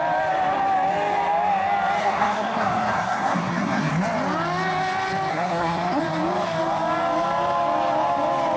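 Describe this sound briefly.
Several speedway sidecar outfits racing, their engines revving up and falling away in pitch as they accelerate and back off through the corners.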